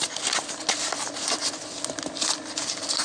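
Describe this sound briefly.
Gloved hands handling a plastic oil bottle and screwing its plastic cap back on.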